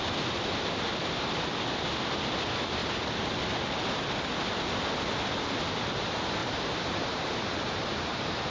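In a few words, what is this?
flowing water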